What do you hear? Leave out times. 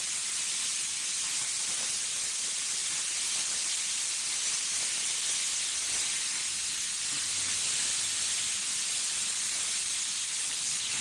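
Electric welding arc hissing steadily and loudly on the steel teeth of a loader bucket.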